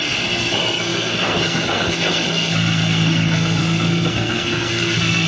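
Sawmill belt-driven by a Baker steam traction engine, running as a log is sawn: a steady hum with a high hiss above it, the hum growing stronger about halfway through.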